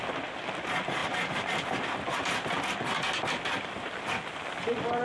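Irregular ticking and tapping, several a second. About four and a half seconds in, a held pitched voice-like call begins.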